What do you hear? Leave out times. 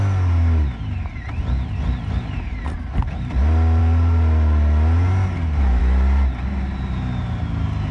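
Honda ST1300 Pan European's V4 engine pulling away from a standstill and accelerating.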